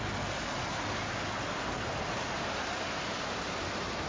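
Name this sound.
floodwater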